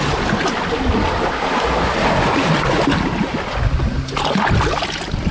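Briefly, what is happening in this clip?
Gusty wind buffeting the microphone over the wash of the sea.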